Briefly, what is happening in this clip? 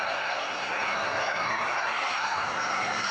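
Bombardier CRJ-series jet with two rear-mounted General Electric CF34 turbofans running at taxi power as it rolls past: a steady jet rush with a high whine that slides slowly down in pitch.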